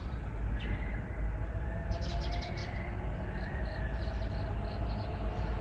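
Small birds calling: a quick high trill at the start, another short trill about two seconds in, then a run of short high notes, over faint steady background noise.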